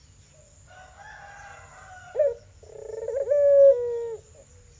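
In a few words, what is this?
dove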